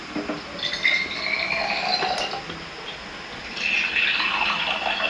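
Water pouring into a glass, with a tone that rises slowly as it fills, played from a television advert through the TV's speakers.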